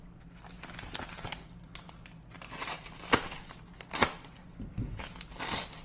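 Paper and cardboard packaging crinkling and rustling as a parcel is opened by hand, with a couple of sharp snaps about three and four seconds in.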